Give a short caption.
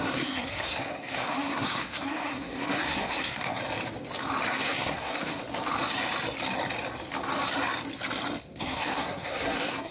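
Cow being milked by hand into a plastic bucket: squirts of milk hissing into the pail, swelling and fading again and again as the teats are squeezed.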